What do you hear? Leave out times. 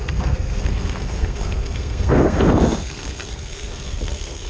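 Bicycle tyres rolling over a wet gravel road, with wind noise on the handlebar-mounted action camera's microphone.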